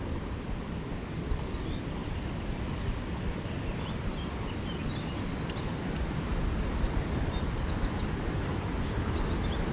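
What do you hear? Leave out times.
Wind buffeting a handlebar-mounted GoPro's microphone, mixed with tyre noise on asphalt, while a mountain bike rolls along a paved road.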